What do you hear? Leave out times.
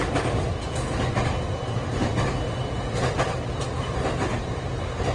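ET127 series electric train running, heard at the coupling between two cars: a loud, steady low rumble of wheels on rail with many scattered clicks and knocks.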